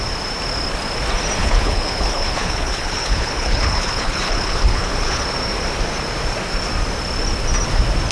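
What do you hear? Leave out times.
Insects chirping in a steady high-pitched chorus, over a low rumble.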